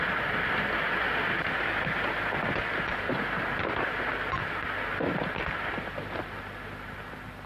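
Steady hiss with scattered sharp crackles and pops, thickest about two and a half to five and a half seconds in; after that the hiss fades away.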